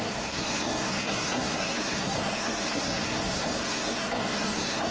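Nail clip assembly machine running: a steady, dense rattle of many small plastic clips and nails clicking against each other in its vibratory bowl feeders, over a faint steady hum.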